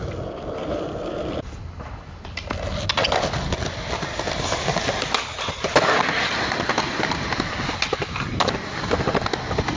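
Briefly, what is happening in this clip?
Skateboard wheels rolling over asphalt and concrete, broken by sharp pops, landings and board clacks from repeated trick attempts.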